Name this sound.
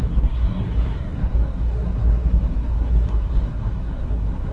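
car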